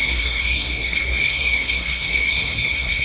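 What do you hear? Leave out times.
A steady, high-pitched chorus of insects chirping.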